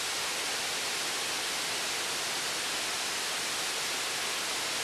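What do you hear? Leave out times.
Waterfall pouring over a rock ledge: a loud, steady, hissing rush of falling water that does not change.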